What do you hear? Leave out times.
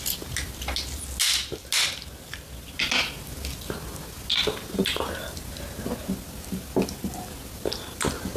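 Close-miked chewing and mouth sounds of eating boiled snow crab meat, broken by sharp snaps and cracks as the crab leg shells are broken apart by hand.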